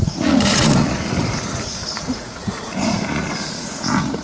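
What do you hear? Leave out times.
A lion growling and roaring in distress while pinned and gored by a Cape buffalo.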